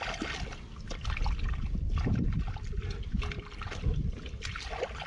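Hands groping and splashing through shallow muddy water while feeling for fish, with irregular sloshes and trickles and a louder slosh about two and a half seconds in.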